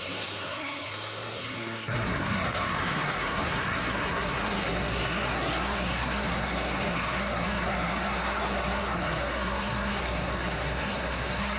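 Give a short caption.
XCMG FD30T 3-tonne diesel forklift's engine running steadily as the truck drives with a 3000 kg load.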